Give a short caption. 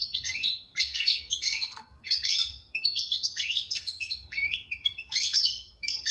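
European goldfinch singing a fast, chattering twitter of high notes.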